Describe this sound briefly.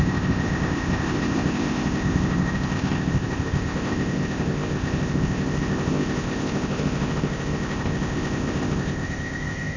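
Helicopter rotor and engine in flight, heard from the open-door cabin: a steady rotor beat with wind rush and a steady high whine.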